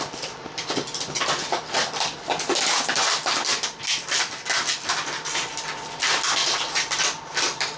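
Plastic packaging of a carded action figure crinkling and crackling as it is torn open and handled, a dense run of rustles with louder bursts about two and a half seconds in and again about six seconds in.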